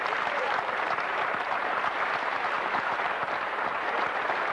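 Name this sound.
crowd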